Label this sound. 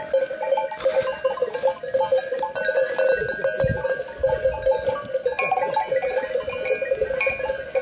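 sheep bell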